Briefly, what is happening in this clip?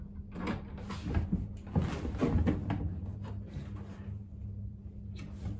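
Plastic motorcycle top box being shifted and handled on its mounting plate, with a series of irregular short knocks and clicks of plastic against plastic and metal.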